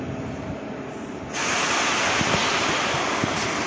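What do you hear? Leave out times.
Low rumble of a regional electric train moving in a large station hall.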